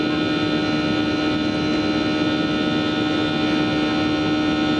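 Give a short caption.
Boeing 737-800's CFM56-7B turbofan engines heard from inside the cabin during the climb after takeoff: a steady drone with a strong low hum and several steady, higher whining tones above it.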